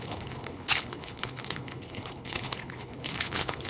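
A foil trading-card pack wrapper being torn open and crinkled by hand: crackling with a sharp crack about a second in and busier crinkling near the end.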